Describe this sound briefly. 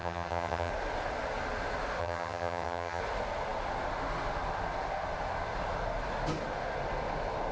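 Loud steady rumble and rattle of a moving passenger train's wheels on the rails, heard from inside the corridors and gangways between cars.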